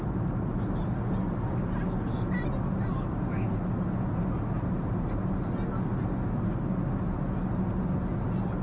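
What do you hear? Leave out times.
Steady, loud cabin noise of a Boeing 747-400 in flight: a constant drone of engines and airflow with a strong low hum. Faint, indistinct voices come through in the background.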